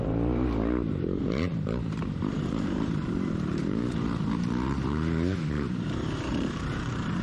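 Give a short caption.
Off-road dirt bike engine heard from on board, its pitch rising and falling constantly as the throttle opens and closes.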